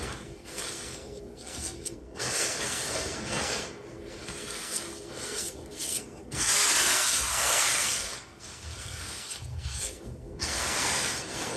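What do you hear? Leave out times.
Hands crushing, rubbing and crumbling a heap of black-dyed baking soda powder: soft gritty crunching and sifting hiss in uneven bursts, with a few louder swells as handfuls are squeezed and let fall.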